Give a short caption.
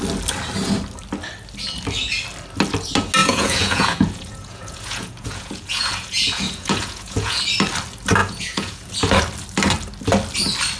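Wooden spatula stirring and tossing spaghetti in a metal pot, with irregular knocks and scrapes against the pot.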